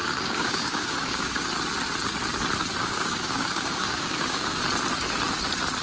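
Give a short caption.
Heavy rain falling steadily, with scattered sharper drop hits.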